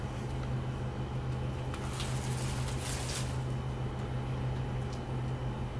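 Steady low hum of room tone, with a short rustle about two seconds in as a cat brushes against a cardboard box.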